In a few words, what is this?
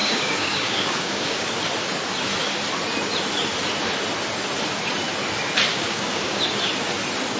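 bird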